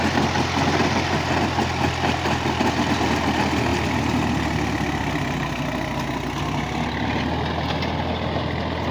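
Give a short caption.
Massey Ferguson 240 tractor's three-cylinder diesel engine running steadily under load while it drives a rotavator tilling soil.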